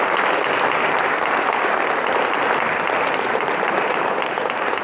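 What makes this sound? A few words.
audience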